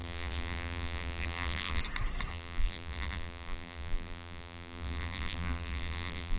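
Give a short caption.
Water splashing and lapping against a kayak's hull at irregular moments, over a steady low rumble.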